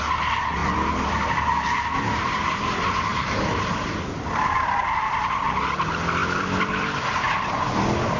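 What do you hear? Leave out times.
Ford Mustang GT with a 5.0 V8 drifting: the rear tyres squeal in long spells that break off and start again several times, over the engine revving up and down.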